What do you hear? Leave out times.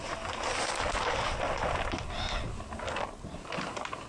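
Scattered plastic clicks and knocks from handling the tank of a motorized backpack mist sprayer as it is being filled, with a few faint bird calls.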